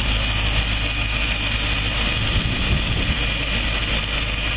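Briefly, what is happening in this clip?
MBB Bo 105 air ambulance helicopter running on the ground at idle: its twin turbine engines give a steady high whine over a constant rush of engine and rotor noise.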